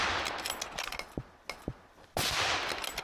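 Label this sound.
rifle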